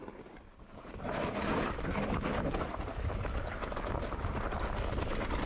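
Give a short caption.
Mountain bike riding over rough, rocky trail: a steady rush of tyre and wind noise full of rapid rattling knocks from the bike.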